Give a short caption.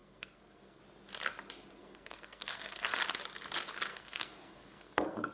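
Disposable plastic piping bag crinkling as it is handled and filled with melted chocolate.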